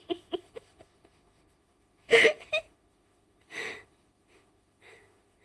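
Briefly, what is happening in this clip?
A person giggling in short, breathy, hiccup-like bursts.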